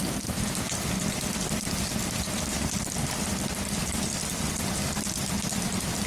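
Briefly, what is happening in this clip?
Wood campfire crackling, with irregular sharp pops and snaps over a low steady hiss of the burning embers.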